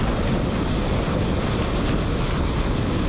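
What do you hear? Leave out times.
Steady rushing hiss and rumble of a ski patrol rescue toboggan sliding over snow, with wind buffeting the microphone.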